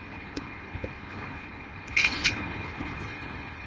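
Clicks from someone working at a computer: a few faint single clicks, then a quick group of three sharper clicks about two seconds in, over a low steady hiss.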